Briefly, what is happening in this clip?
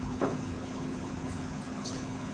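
Tabletop decorations, a round mirrored tray and a gold vase, being lifted and set down on a wooden dining table: a few light knocks and clinks.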